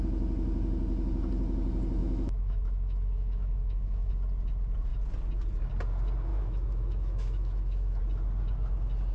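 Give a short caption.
Semi truck's diesel engine and road noise heard from inside the cab: a steady low rumble while driving.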